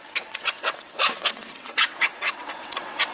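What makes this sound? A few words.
fabric wall frame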